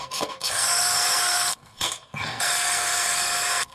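Cordless drill running in two steady bursts of about a second each, with a high whine, drilling holes in the grille for rivets. A single sharp click falls between the bursts.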